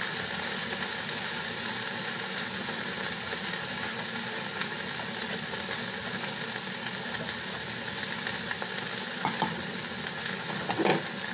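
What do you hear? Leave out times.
Scrambled eggs sizzling steadily in a frying pan, with a spatula stirring and scraping them. A few sharp knocks of the spatula against the pan.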